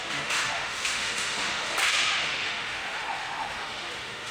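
Ice hockey play heard from the stands: sharp cracks of sticks and puck, with the loudest hit about two seconds in echoing through the rink.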